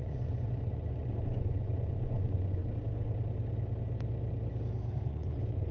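Tractor engine running steadily, heard from inside the cab, with a low, even hum. A single sharp click comes about four seconds in.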